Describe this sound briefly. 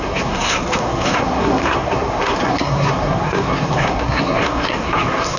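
A person biting and chewing a cinnamon-sugar coated churro donut: crisp crunches and wet mouth clicks.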